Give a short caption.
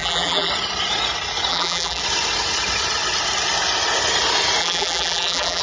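Radio-controlled Axial SCX10 crawler driving through shallow water: the whine of its electric motor and drivetrain mixed with water hissing and splashing around the wheels, swelling in several surges as the throttle is opened.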